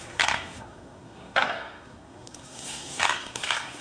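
Pink salt grinder being twisted by hand over meat, giving short grinding strokes: one near the start, another about one and a half seconds in, then a quick run of several strokes near the end.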